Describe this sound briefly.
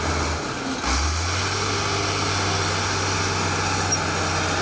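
Komatsu D53A crawler bulldozer's diesel engine running steadily with a strong low drone as it pushes soil with its blade.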